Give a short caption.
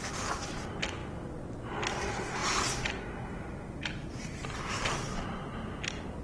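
Small-room ambience: a low steady rumble under a string of irregular small clicks, knocks and rustles of someone pottering about handling objects.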